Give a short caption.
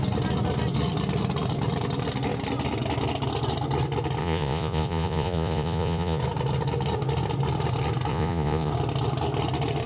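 Twin-turbo LSX V8 engine of a drag-race Chevy Silverado idling steadily, with muffled voices under it.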